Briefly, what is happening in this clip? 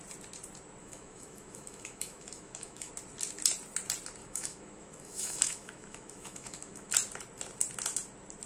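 Outer wrapper and inner foil of a Galaxy crispy chocolate bar crinkling and tearing as fingers peel them open.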